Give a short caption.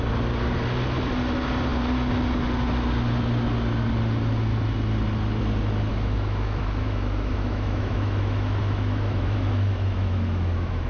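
BMW R 1250 GS Adventure's boxer twin engine running steadily on the move, recorded onboard, its note rising and falling gently with the throttle through the bends.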